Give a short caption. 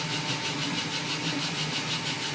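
Soap-making machine's motor running with a steady hum.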